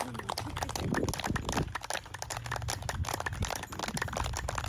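A group of people clapping their hands: many quick, uneven claps, not in unison.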